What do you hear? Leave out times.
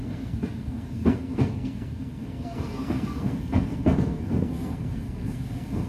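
Tokyo Metro 07 series train's VVVF inverter whining in two tones that fall slowly in pitch as the train slows under electric braking, over steady wheel-and-rail rumble.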